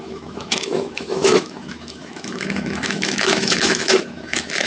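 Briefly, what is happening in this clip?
Packaging of a 3D puzzle kit, its printed card sheets and wrapping, crinkling and tearing as it is handled and opened.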